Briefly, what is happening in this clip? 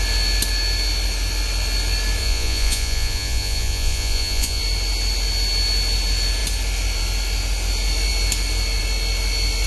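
Union Pacific Big Boy 4014, an oil-fired 4-8-8-4 articulated steam locomotive, standing with steam up.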